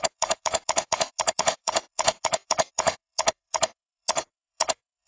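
Computer mouse button clicked about eighteen times in a row. Each click is a close press-and-release pair, quick at first and slowing to a click every half second near the end.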